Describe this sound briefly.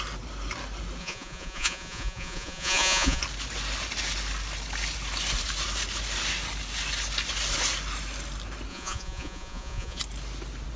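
A person biting into and chewing a slice of pizza close to the microphone, quiet mouth sounds with scattered clicks.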